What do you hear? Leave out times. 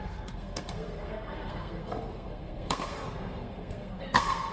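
Pickleball paddles hitting a hard plastic ball in a rally.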